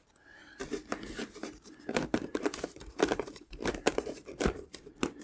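Foam wing of an RC model airplane being pushed snugly into place on its foam fuselage: a string of small creaks and crackles of foam rubbing against foam.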